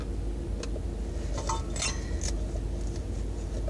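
A few small clicks and, about halfway through, a short cluster of metallic clinks with a brief ring as the brass light-kit parts of a ceiling fan are turned and knock together. Under it, the steady low hum of the car running with its heater on.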